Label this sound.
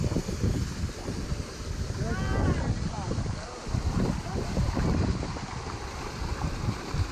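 wind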